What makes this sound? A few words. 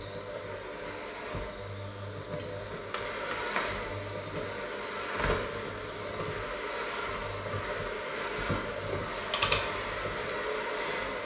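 hand mixer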